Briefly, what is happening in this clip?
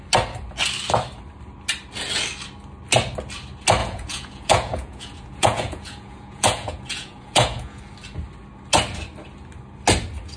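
Stiletto heels striking a tile floor and stamping on toy cars.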